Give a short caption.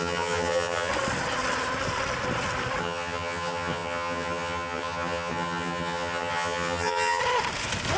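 Battery-electric RC speedboat running flat out across the water, its motor giving a steady high whine.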